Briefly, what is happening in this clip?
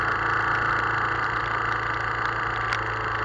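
Motorcycle engine running under way in a heavy downpour.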